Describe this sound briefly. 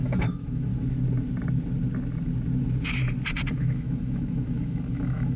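A boat's engine running steadily with a low rumble, with a few sharp knocks and clicks of gear being handled on deck.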